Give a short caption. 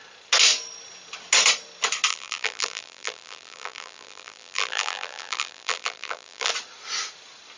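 Irregular clicks, light knocks and short scrapes of hands fitting the Amiga 1000's sheet-metal top shield into the case.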